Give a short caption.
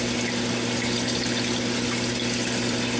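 Steady hum of an aquarium pump with water bubbling and trickling, unchanging throughout.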